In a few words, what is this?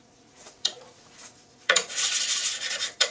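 sandpaper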